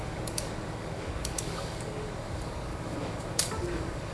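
Scattered light clicks, several in close pairs, and a sharper click about three and a half seconds in, over a low steady hum.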